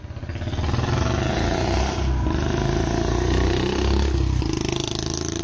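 Royal Enfield Bullet 350 (2022 BS6) single-cylinder engine running through a long Punjab aftermarket exhaust as the motorcycle is ridden past. The sound comes up just after the start, is loudest through the middle and eases a little near the end. With the catalytic converter still fitted, the note comes through properly, only slightly less loud.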